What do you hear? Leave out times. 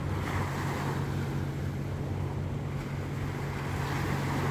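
Surf breaking and washing over a sandy beach.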